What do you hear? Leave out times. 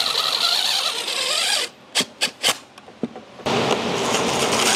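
Cordless DeWalt impact driver driving screws into the railing's mounting brackets.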